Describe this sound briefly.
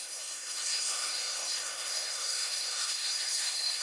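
Stanley handsaw cutting through a wooden board in quick, even back-and-forth strokes.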